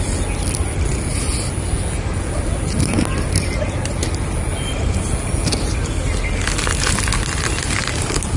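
Cat's claws scratching and gripping tree bark as it climbs: faint scratchy crackling, thickest in the second half, with two sharp clicks a little after two and a half seconds in.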